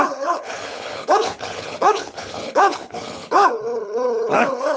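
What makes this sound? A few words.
dog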